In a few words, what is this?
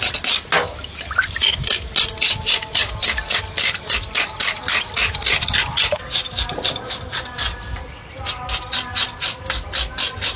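knife scraping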